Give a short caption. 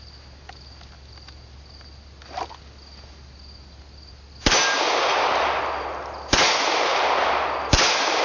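Handgun shots fired at steel plate targets.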